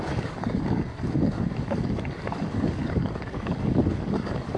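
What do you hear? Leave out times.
Wind buffeting a chest-mounted camera's microphone, mixed with the rumble and rattle of a mountain bike rolling fast over a rough forest trail. The noise drops away sharply for a moment a few times.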